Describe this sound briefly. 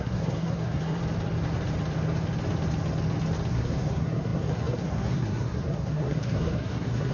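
Combine harvester's diesel engine running steadily under load while harvesting soybeans, a continuous low hum whose tone shifts slowly at times.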